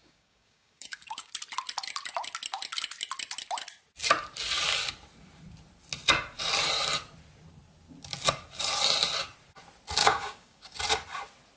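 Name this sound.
knife chopping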